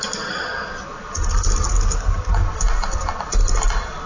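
Computer keyboard typing: a couple of single clicks, then from about a second and a half in a quick run of keystrokes as text in a search box is cleared and entered.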